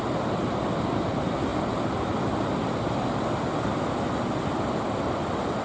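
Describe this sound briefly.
Heavy surf: big waves breaking and rolling in to shore, a steady rush of noise that does not let up.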